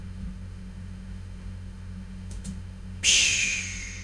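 A man's long breath blown out through pursed lips, a hissing sigh that starts about three seconds in and fades off. Before it come a couple of faint clicks, over a steady low hum.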